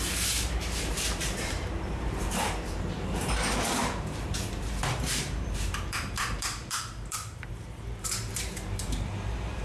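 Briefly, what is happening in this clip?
Wooden spoon beating margarine and sugar in a plastic mixing bowl: irregular knocks and scrapes of the spoon against the bowl.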